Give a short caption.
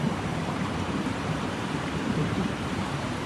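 Steady rush of a small waterfall, water cascading over rocks in an even, unbroken noise.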